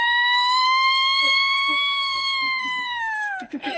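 A woman's long, high-pitched crying wail, held for about three and a half seconds with a slight rise in pitch, then sliding down near the end into a wavering sob.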